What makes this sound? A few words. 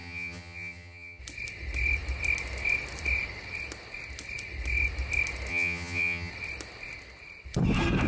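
insects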